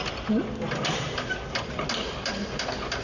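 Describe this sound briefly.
Irregular metallic clicks and ratcheting from a hand tool working the bomb rack fittings on a jet's wing pylon as a bomb is secured.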